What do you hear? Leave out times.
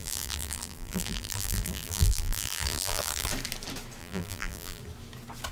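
Stiff chrome-finish Panini Select trading cards being handled and slid past one another between the fingers: a run of small clicks and scrapes.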